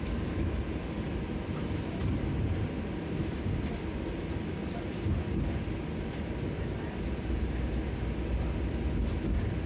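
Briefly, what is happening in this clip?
TTC streetcar heard from inside, rolling along its rails: a steady rumble of wheels and motors, with scattered knocks and clicks from the track.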